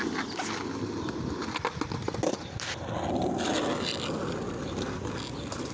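Skateboard wheels rolling on rough asphalt, a steady gritty rumble, with a few sharp clacks from the board along the way.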